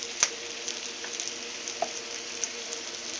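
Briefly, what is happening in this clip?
Flour-breaded squirrel meat frying in a thin coat of hot vegetable oil in a nonstick pan: a steady sizzle with frequent small pops and crackles.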